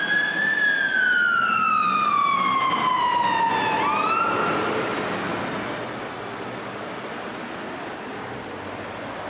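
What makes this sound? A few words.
fire engine siren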